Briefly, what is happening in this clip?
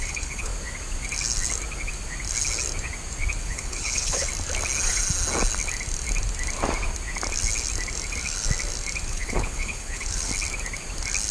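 Night chorus of calling frogs and insects.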